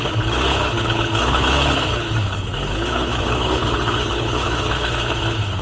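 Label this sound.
outboard motor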